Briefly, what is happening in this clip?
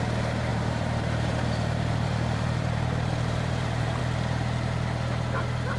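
Small single-engine garden tractor running steadily as it pushes snow with a front plow blade.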